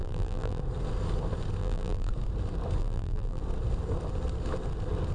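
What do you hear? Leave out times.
Car driving along a wet road, heard from inside the cabin: steady engine and tyre noise with a heavy low rumble.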